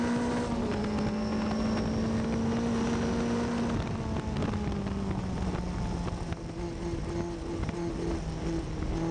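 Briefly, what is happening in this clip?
On-board sound of a 1960 Cooper T53 Lowline's engine at racing revs, its pitch climbing hard and dropping back at each gear change as the car accelerates. Wind and road noise rush over the open cockpit throughout.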